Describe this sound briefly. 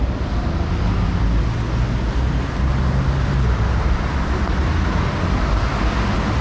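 Steady city street traffic noise, a low rumble of cars on a nearby road.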